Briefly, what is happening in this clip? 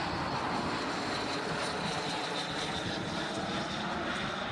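Cessna 525A CitationJet CJ2's twin Williams FJ44 turbofans on landing approach, passing close overhead.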